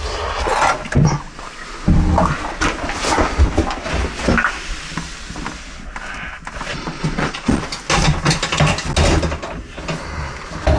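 Knocks, clunks and scrapes of an old tank-type water heater being tipped and worked out of a tight closet, with a few louder thumps in the second half.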